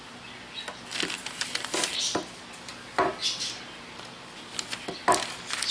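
Irregular sharp clicks and knocks of the plastic and metal parts of a BMW X5 air suspension compressor being handled during disassembly, with a few short high squeaks; the loudest knocks come about three and five seconds in.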